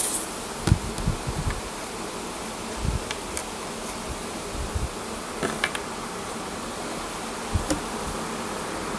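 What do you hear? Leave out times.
Leather watch strap and buckle being handled and fastened on the wrist.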